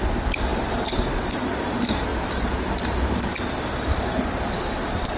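Close-up eating sounds: fingers squishing and mixing rice with curry on a plate, with wet chewing and lip smacks heard as short, sharp, irregular clicks, about one or two a second, over a low steady hum.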